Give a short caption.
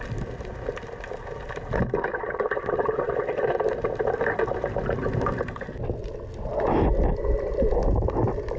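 Underwater sound heard through a diver's action camera: a steady wash of water and gurgling, peppered with small clicks.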